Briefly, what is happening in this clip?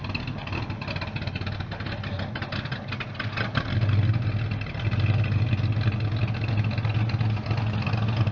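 Engine of a 1941 Ford Sedan Delivery street rod running.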